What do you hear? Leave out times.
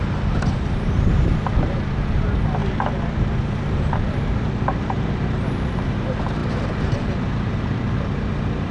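Electric 1/10-scale RC touring cars with 17.5-turn brushless motors racing, their faint high whine rising and falling as they lap over a steady background noise.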